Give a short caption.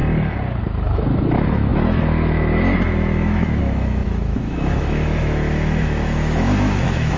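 2022 CFMoto CForce 600 ATV's single-cylinder four-stroke engine running under way on a muddy trail, its pitch rising and falling with the throttle.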